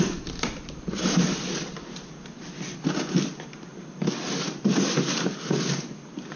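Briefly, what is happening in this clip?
Cardboard box being opened by hand: scattered knocks and scrapes as the box is turned and its tape pulled.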